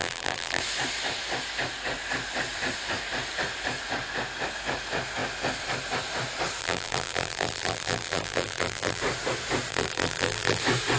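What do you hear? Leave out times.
Steam locomotive working under steam with a steady, even beat of exhaust chuffs over a constant hiss, growing louder as it approaches.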